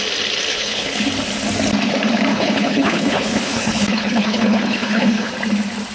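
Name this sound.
running water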